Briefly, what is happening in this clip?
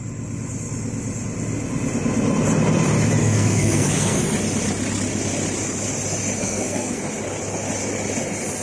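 Diesel-hauled passenger train passing close.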